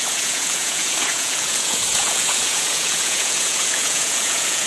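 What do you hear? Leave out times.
A steady rush of water gushing into a shallow tarp-lined pond, splashing and frothing on the surface.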